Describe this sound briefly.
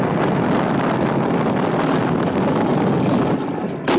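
Pitts S-2A radio-controlled model airplane's engine running flat out with wind rushing past, heard from a phone inside its cockpit, very loud.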